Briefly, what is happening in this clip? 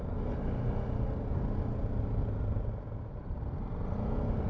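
BMW G310 GS single-cylinder motorcycle engine running under way, with wind and road noise.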